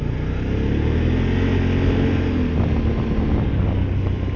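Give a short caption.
Off-road vehicle engine running while driving a rough dirt track, its pitch rising and falling with the throttle a few times. Occasional knocks.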